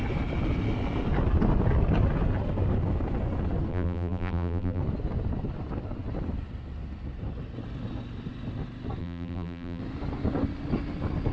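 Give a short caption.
KTM 890 Adventure R's parallel-twin engine running in third gear, with the tyres crunching and ticking over gravel.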